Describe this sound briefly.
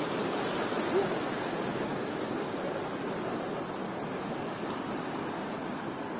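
Periyar river rapids.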